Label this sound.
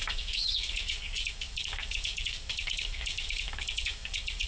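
birds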